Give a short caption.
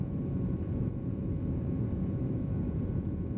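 Boeing 737 jet engines at takeoff thrust heard from inside the cabin over the wing: a loud, steady roar through the takeoff roll, liftoff and initial climb.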